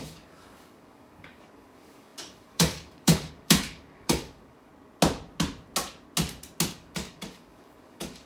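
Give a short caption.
Sharp taps of a hand-held painting tool dabbed against the wooden wall board.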